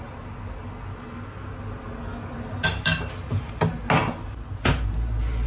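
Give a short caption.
Metal spoon clinking and scraping against a glass bowl while stirring a chunky nut filling.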